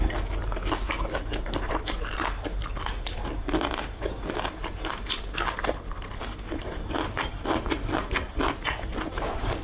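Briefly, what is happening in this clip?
Close-miked eating: many small, sharp crunches and chewing as raw greens and a spicy Thai noodle salad are eaten by hand.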